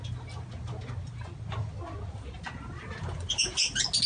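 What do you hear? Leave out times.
A flock of lovebirds pecking and tearing at moringa leaves on a concrete floor, making many small scattered clicks over a low steady hum.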